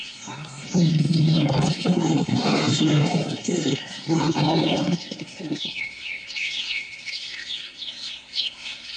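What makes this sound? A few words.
lion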